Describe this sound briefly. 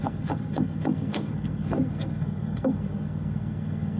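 Timber-framing slick pushed by hand through a wooden rafter, paring the tongue of a bridle joint: a run of short, sharp crackles and ticks as wood fibres split and shavings come off.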